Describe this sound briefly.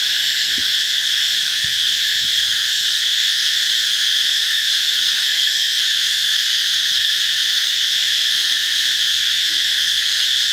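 Continuous chorus of insects, a steady high-pitched drone that does not change.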